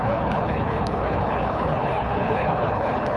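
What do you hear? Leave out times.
Leyland Titan PD2 double-decker bus's six-cylinder diesel engine running steadily under way, heard on board, with a few light rattles from the body.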